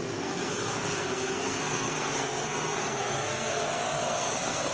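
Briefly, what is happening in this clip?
Several dirt-track stock car engines running hard around the oval. Their pitch rises and falls repeatedly as the cars accelerate, lift for the turns and pass.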